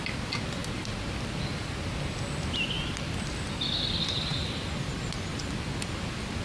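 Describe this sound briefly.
Woodland birds giving short chirping calls, some sliding down in pitch, over a steady low outdoor rumble. Small sharp clicks and knocks come throughout from a large format field camera and tripod being set up and adjusted by hand.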